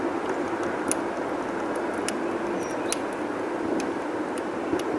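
Sharp little clicks at irregular moments from a male Eurasian bullfinch pecking at and cracking sunflower seeds on a wooden feeder board, over a steady background hiss.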